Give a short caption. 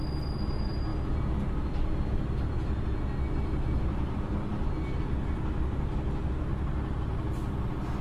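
Cabin sound of a JR East KiHa 100 diesel railcar on the move: the steady low drone of its Komatsu DMF11HZ (SA6D125H) six-cylinder diesel engine mixed with wheel and rail noise.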